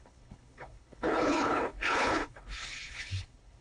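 A pencil drawn along a ruler across smooth bristol board, ruling a panel line, in two strokes about a second in, the first longer than the second.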